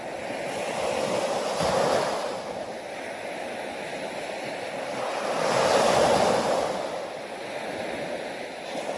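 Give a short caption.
Small waves breaking on a sandy beach and washing up the shore.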